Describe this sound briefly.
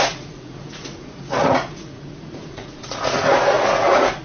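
Blue painter's masking tape being peeled off a painted canvas.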